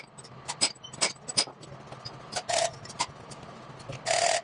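Hand hammer tapping on metal parts in a steel cylinder head: four sharp metallic knocks in the first second and a half, followed by two longer clattering scrapes of metal on metal near the middle and near the end.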